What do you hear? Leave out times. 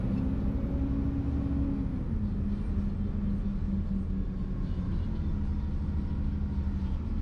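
Interior of a 2004 Gillig Advantage low-floor transit bus under way: the engine and drivetrain drone steadily, rising in pitch as the bus accelerates and falling back as it slows, several times over, with a faint high whine that rises and falls along with it.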